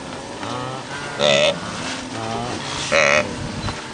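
A large herd of wildebeest calling over one another in a dense chorus, with two louder calls about a second and a half and three seconds in.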